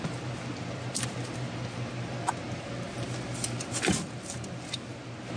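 Chunks of solid lard being handled and put into a metal pot: three short sharp knocks, the loudest about three and a half seconds in, over a faint steady low hum.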